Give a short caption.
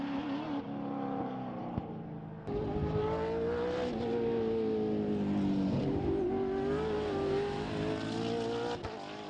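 Sports sedan race cars' V8 engines at racing speed, two or more cars close together. The pitch climbs through the gears and drops again on lifts and downshifts, several times over.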